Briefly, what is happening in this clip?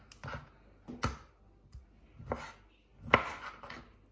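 Kitchen knife cutting orange segments on a wooden chopping board: a run of irregular knocks as the blade hits the board.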